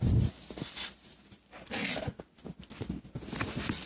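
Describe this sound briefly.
A seven-week-old Pembroke Welsh corgi puppy chewing and tugging at a fleece blanket.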